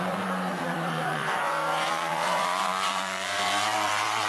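MotoGP racing motorcycles running at high revs on the circuit. The engine note drops about one and a half seconds in, then climbs steadily as the bikes accelerate.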